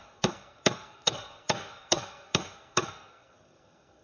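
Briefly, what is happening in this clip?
Hammer driving nails into wooden boards.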